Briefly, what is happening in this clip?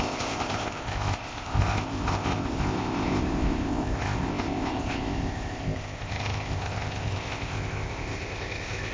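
Tractor diesel engine running under load as it drives a front-mounted reaper binder through standing wheat, along with the machine's steady working noise.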